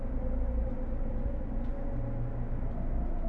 from/behind window, Mladinska, Maribor, Slovenia - at night
chopper monitoring football match, fans shouts